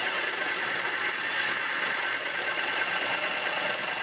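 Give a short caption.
Small wood lathe running while a hand-held chisel cuts a spinning wooden spindle: a continuous, even scraping of shavings being peeled off, with the lathe's motor hum beneath.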